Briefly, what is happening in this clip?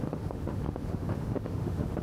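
Steady wind and tyre-on-road noise of a car driving at speed on a highway, an even low noise with no engine note standing out.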